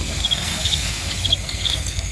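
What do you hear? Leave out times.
Night insects chirping in short, high, pulsed chirps that repeat again and again, over low rustling and handling noise as a wire cage rat trap is set in the grass.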